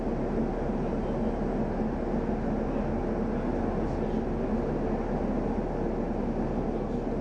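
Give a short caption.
Double-decker bus's diesel engine idling while the bus stands still, heard from inside on the upper deck: a steady drone.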